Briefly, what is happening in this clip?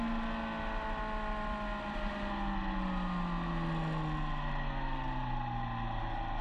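Yamaha FJR1300's inline-four engine running hard under riding load. Its revs rise and fall briefly.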